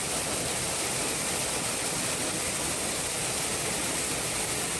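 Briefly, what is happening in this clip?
Steady rushing of a waterfall and its creek.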